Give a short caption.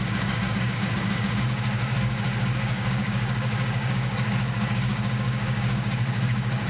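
Honda VF1000R's 1000 cc V4 motorcycle engine being started for the first time on swapped-in VF1000F carburetors.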